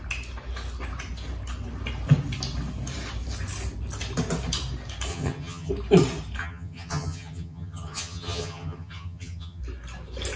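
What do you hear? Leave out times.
People eating noodle soup: wet slurping and chewing, with spoons scraping and clinking against metal bowls, a few louder clinks standing out.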